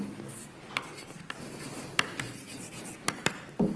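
Chalk writing on a blackboard: faint scraping of the chalk with a scatter of sharp taps as the letters are formed.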